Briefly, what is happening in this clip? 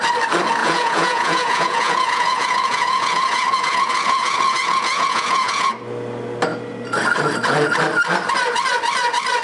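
Drill press with a 2¼-inch Lenox bi-metal hole saw.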